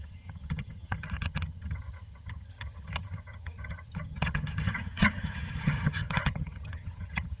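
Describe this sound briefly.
Wind buffeting an action camera's microphone in gusts, a low uneven rumble with crackling, over faint voices.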